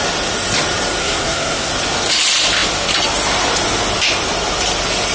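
Steel shelving parts being handled and fitted, with a few light metal clicks and a half-second scraping rasp about halfway through, over a steady background hiss.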